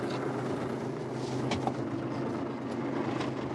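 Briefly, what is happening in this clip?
Fishing boat's engine running steadily: a low, even hum.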